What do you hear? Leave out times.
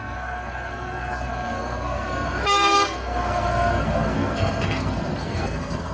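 Semi truck diesel engine running loud as the truck drives past.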